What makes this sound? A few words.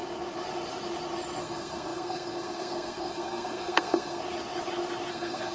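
insects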